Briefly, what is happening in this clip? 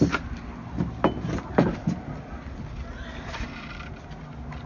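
A steady low hum.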